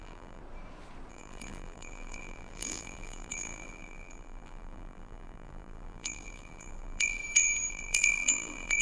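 Wind chime of small brass bells tinkling with a high, thin ring. A few scattered strikes come first, then a busier run of jangling strikes from about six seconds in until near the end.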